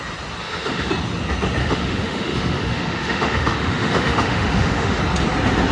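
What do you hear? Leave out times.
New Jersey Transit double-deck commuter train passing close at speed, steady wheel-on-rail noise from the coaches.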